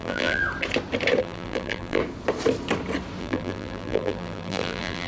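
Irregular clicks and knocks of a screwdriver working on the plastic base of a mixer grinder, loosening screws that are stiff from long use, with one brief high squeak about half a second in.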